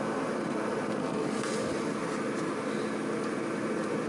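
Steady hum of a running projector's cooling fan, with a single faint click about one and a half seconds in.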